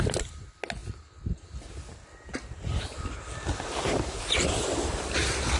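An aluminium drink can being handled: a few sharp clicks and crinkles of the thin metal close to the microphone, loudest in the first half second. Quieter rustling follows in the second half.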